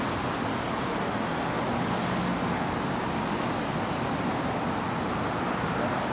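Steady road traffic on a city street: an even, continuous rush of passing vehicles.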